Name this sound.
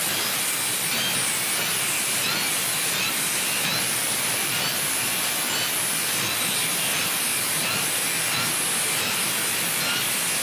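circular saw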